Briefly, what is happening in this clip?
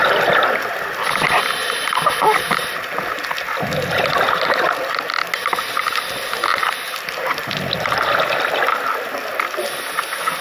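Scuba diver breathing underwater.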